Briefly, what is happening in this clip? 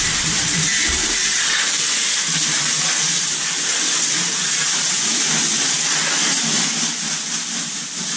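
Garden hose spraying water onto the floor inside an enclosed cargo trailer: a steady hiss of spray.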